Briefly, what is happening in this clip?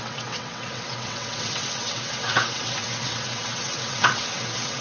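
Chopped onions and garlic frying in hot oil in a metal pan.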